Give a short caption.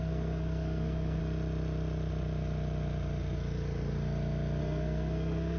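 Motorcycle engine heard from the rider's seat.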